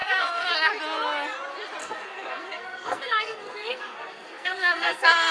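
Several voices talking over one another: the chatter of a crowd of people, with the voices dipping a little in the middle and growing louder again near the end.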